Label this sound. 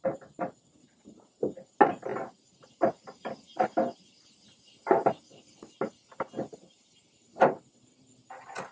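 hex key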